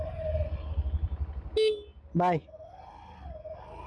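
Honda Activa 125 scooter's small single-cylinder engine catching and running with a low, pulsing rumble, now that the side stand is up; the side-stand cut-off had kept it from starting. A brief loud beep about two seconds in.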